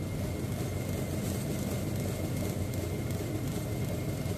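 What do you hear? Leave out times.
Steel wheels of a pedal rail bike rolling along the rails: a steady, loud rumble with a faint thin high whine over it.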